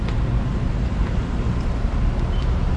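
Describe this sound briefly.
Wind buffeting the action camera's microphone: a steady low rumble over faint outdoor background noise.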